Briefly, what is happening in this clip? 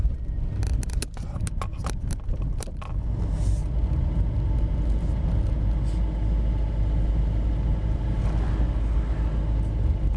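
Car being driven, heard from inside the cabin: steady engine and road rumble.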